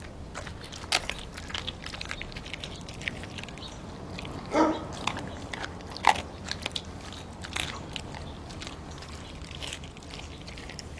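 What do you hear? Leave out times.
A Doberman eating at a stainless steel bowl: crunching, chewing and small clicks of food against the bowl, with a few louder knocks of the metal bowl.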